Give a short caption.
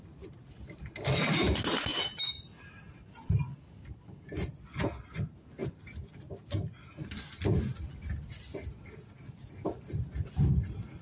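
Metal hand tools clinking and knocking now and then.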